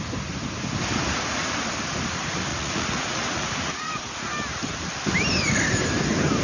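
Small surf washing and breaking on a sandy beach, with wind buffeting the microphone. A few short high-pitched calls come through about three and a half seconds in, and a longer sweeping call comes about five and a half seconds in.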